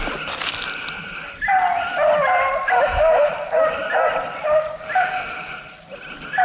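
A pack of beagles baying as they run a rabbit, several voices overlapping in repeated drawn-out bawls that begin about one and a half seconds in.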